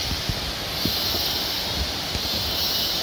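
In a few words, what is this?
footsteps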